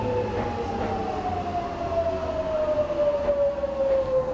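Sotetsu electric train braking into the station: its motor whine falls steadily in pitch as it slows to a stop, over a low running rumble.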